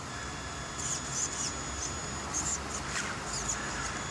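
Traxxas Summit radio-controlled monster truck crawling up a curb, its electric motor and drivetrain straining, with short high squeaks and brief rising whines over a steady low rumble.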